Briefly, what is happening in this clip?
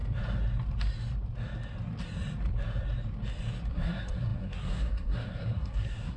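Rider breathing hard in a quick, steady rhythm during a maximal effort up a steep climb, over a continuous low rumble of road vibration picked up by the bike-mounted camera on rough tarmac.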